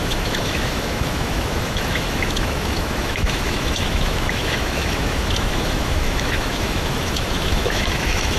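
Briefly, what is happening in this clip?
Kayak paddling.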